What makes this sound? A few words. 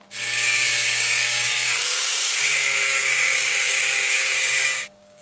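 power tools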